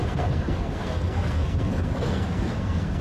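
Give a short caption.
Wind buffeting the microphone: a steady low rumble that rises and falls slightly.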